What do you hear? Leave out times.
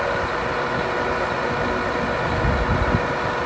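Scania R144-530 truck's 14-litre V8 diesel idling steadily, with several even humming tones over the engine note.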